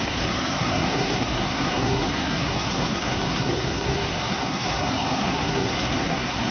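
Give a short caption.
Electric motor of a homemade lapidary polishing machine running steadily, spinning its 3-inch wet sanding drum.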